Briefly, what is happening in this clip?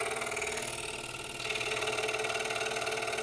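Electric woodworking power tool running steadily.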